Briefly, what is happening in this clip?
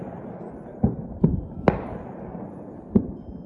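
New Year's fireworks going off in the surrounding neighbourhood: about six sharp bangs, each echoing away, over a steady low rumble.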